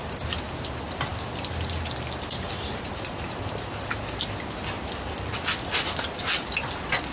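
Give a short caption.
People eating by hand close to the microphone.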